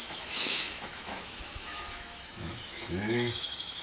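Chalk scraping across paper in strokes, the loudest a scratchy stroke about half a second in, over faint thin high chirping. A man's voice gives a short murmur about three seconds in.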